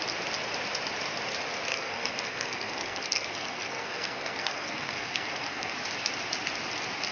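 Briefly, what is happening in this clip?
Steady rainfall: an even hiss dotted with many sharp ticks of drops striking nearby surfaces.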